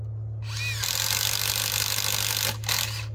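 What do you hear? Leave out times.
Cordless drill boring three inoculation holes, about an inch and a quarter deep, into a hardwood log for shiitake spawn.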